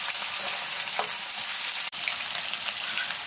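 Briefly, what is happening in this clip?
Potatoes frying in oil in an iron kadai over a wood fire.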